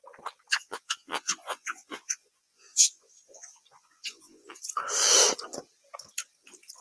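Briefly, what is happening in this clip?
Close-up chewing of mouthfuls of water rice and fried fish eaten by hand, with many short wet smacks and crunches.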